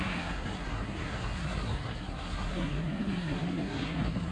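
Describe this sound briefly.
Freight train of tank cars rolling past at close range: a steady rumble with the wheels clattering and clicking over the rails.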